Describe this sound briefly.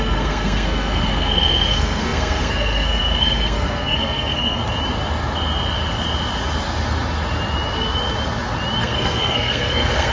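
Fire apparatus engines running steadily in a low, continuous rumble at a fire scene.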